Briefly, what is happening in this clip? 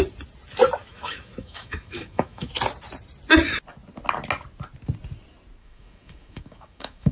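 Light plastic stacking cups being nudged and knocked about by a rabbit.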